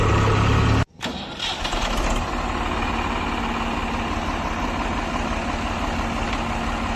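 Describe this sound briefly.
Swaraj 735 tractor's three-cylinder diesel engine running while driving.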